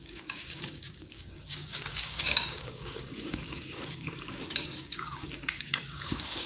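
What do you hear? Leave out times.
Fluffy, flaky frost ice being bitten and chewed: many crisp crunches in quick runs, with short pauses between bites.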